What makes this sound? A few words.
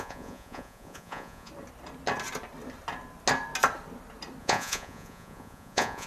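English wheel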